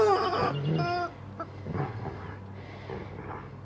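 A dog's squeaky toy chicken squeaking as the dog chews on it: a long, wavering squeak, then a shorter one about a second in, after which it goes quiet.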